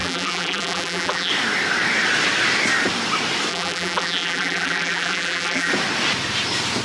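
Forest ambience: a bird gives a short falling call twice, about three seconds apart, among softer chirping, over a steady high hiss. A few faint light ticks can be heard along with it.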